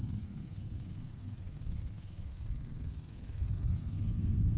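Steady, high-pitched insect buzz, one unbroken note that cuts off about four seconds in, over a low background rumble.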